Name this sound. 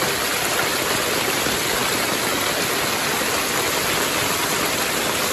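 rain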